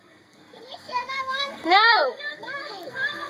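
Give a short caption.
Children's voices calling and shouting.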